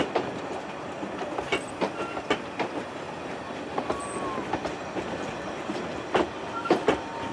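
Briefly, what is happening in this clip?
Steam train's carriages rolling past, wheels clicking steadily over the rail joints.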